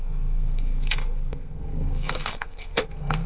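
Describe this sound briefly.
A car tyre rolling slowly over a plastic toy and crushing it.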